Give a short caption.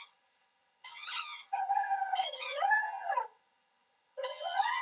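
Beagle–schnauzer mix howling along with his squeaky toy.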